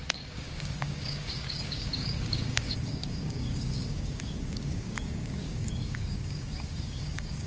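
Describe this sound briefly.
Outdoor ambience: small birds chirping in short repeated trills, over a steady high-pitched whine and a low rumble.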